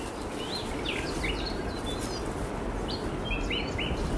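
Small birds chirping in short, scattered calls, a few in quick groups about a second in and again near the end, over a steady background of forest ambience.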